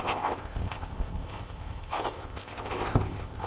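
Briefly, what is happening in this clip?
Downhill mountain bike running fast over a bumpy dirt trail: a continuous clatter and rattle of the bike and tyres over the rough ground, with many small knocks over a steady low rumble of wind on the helmet-camera microphone.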